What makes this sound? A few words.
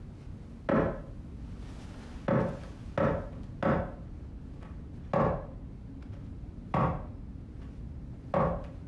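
knocks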